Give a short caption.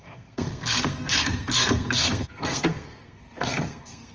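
Hand ratchet wrench worked in short strokes.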